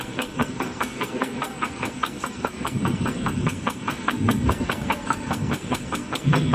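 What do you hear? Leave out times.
Roll-fed label die-cutting machine running.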